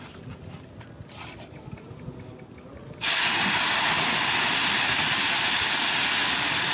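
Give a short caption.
Grasshoppers deep-frying in hot oil.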